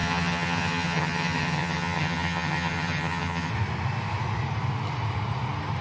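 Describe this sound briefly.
Diesel-hauled passenger train, the KA Ranggajati, passing at a distance. The locomotive engine and the coaches' wheels on the rails make a steady, continuous noise with no horn and no sharp knocks.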